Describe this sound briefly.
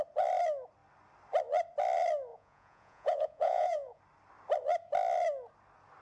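Spotted dove cooing.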